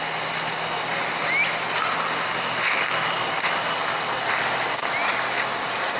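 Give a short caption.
A steady, high-pitched chorus of insects at dusk.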